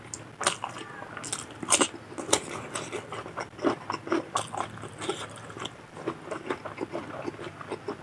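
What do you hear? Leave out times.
Close-miked mouth sounds of a person eating rice and mutton curry by hand.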